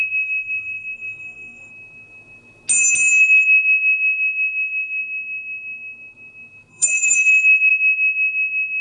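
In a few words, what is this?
bowl bell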